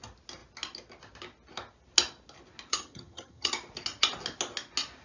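Irregular light metallic clicks and taps of a small wrench working the screw under a metal bathtub spout as it is tightened, with a loud single click about two seconds in and a quick cluster of clicks near the end.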